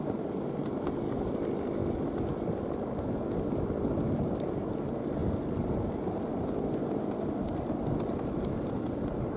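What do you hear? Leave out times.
Steady wind rush over the microphone with a faint, even low hum underneath.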